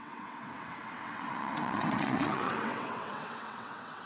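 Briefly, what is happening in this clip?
A car passing close by on a wet road.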